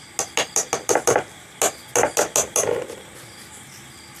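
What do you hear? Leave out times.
Wire whisk clicking against a stainless steel mixing bowl of cake batter. A few single clicks come first.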